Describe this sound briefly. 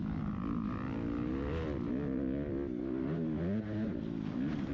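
Motocross bike engine revving hard, its pitch climbing and dropping again and again as the rider works the throttle and shifts through the gears, with wind noise over the helmet camera's microphone.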